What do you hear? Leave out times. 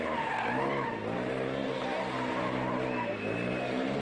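Small hatchback rally car's engine revving hard up and down through tight turns around cones, with tyres squealing and skidding on the asphalt.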